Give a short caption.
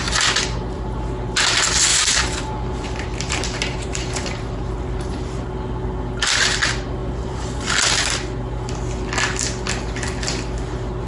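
Raw bacon strips being peeled from their plastic package and laid on parchment paper.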